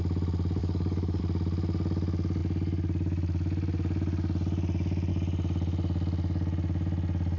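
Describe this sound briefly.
A small off-road vehicle engine idling steadily and loudly.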